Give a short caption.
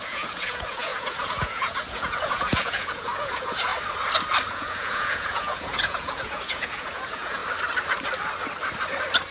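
A large flock of gamefowl chickens calling over one another: a dense, continuous chatter of many short calls and squawks.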